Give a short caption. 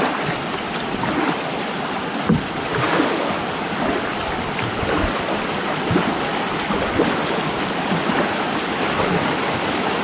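Fast whitewater river rushing steadily around a kayak, with paddle strokes splashing in the water now and then.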